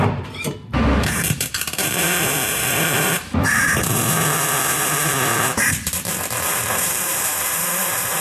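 Electric welding arc on steel roll-cage tube, a steady crackling hiss that runs in long beads and breaks off briefly twice. A short burst of drilling comes first.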